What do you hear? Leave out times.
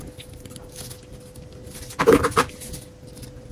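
A sharp click.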